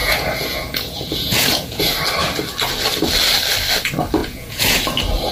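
A person chewing a mouthful of Yule log cake roll: faint, soft mouth sounds with a few short clicks and smacks.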